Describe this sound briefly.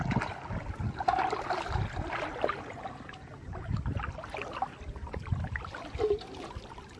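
Pond water sloshing and splashing irregularly as a person wades in deeper, with low swishes from the legs pushing through the water.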